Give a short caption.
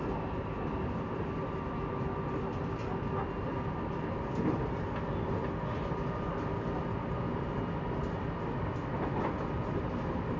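A CAF Civia electric multiple unit under way, heard from inside: the whine of its Siemens traction converters gives several steady tones that slowly rise in pitch over the rumble of the running gear.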